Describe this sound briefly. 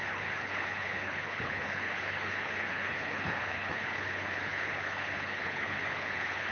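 Steady running noise of an induction cap-sealing line: the induction cap sealer and its bottle conveyor, a constant hiss with a strong high band.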